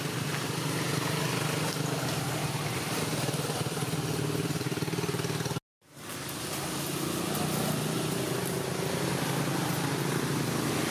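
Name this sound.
engine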